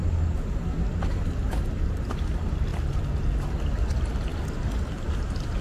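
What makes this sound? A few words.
ambience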